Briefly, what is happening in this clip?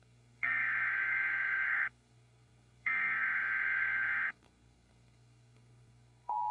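Emergency Alert System tones.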